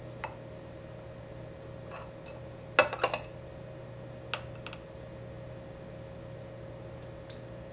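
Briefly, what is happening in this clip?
Metal fork and knife clinking against a ceramic plate while cutting through a soft souffle pancake: a few scattered clinks.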